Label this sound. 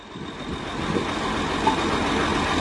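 diesel engine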